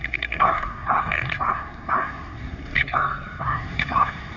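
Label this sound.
dog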